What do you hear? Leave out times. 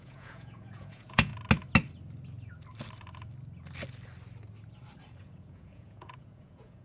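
Cleaver-style kitchen knife chopping vegetables (carrot, spring onions) on a wooden cutting board.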